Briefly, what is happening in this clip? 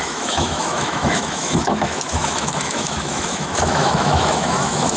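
Plastic kayak hull scraping and crunching across thin ice, with many sharp knocks as screwdrivers are jabbed into the ice to pull the kayak along.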